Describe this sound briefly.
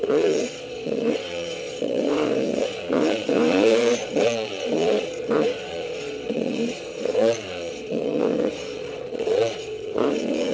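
Enduro dirt bike engine revving up and falling back again and again as the throttle is worked along a tight woods trail. Knocks and rattles come from the bike over the rough ground.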